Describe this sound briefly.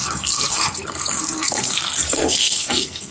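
Coated chicken pieces deep-frying in hot soybean oil.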